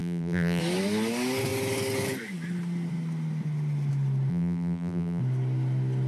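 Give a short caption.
Mazda RX-8 twin-rotor rotary engine being revved while parked.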